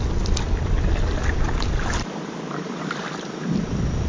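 Wind rumbling on the microphone over small splashes and drips from a canoe paddle. The wind rumble drops out for over a second just past the middle, leaving only the light water sounds.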